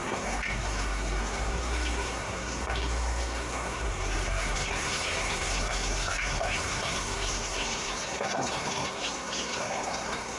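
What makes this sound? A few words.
frying oil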